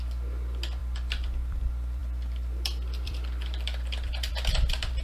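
Keystrokes on a computer keyboard, typing a string of random letters in irregular quick runs with short pauses between them. A steady low electrical hum lies underneath.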